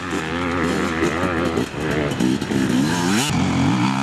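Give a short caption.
Enduro motorcycles ridden hard on a dirt special test, engines revving up and down through the gears as they pass, several bikes in turn.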